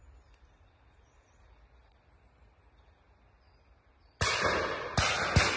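Three gunshots in quick succession about four and a half seconds in, the last the loudest, their echo dying away slowly. Before them only a low rumble of wind on the microphone.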